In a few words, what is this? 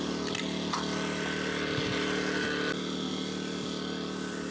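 air compressor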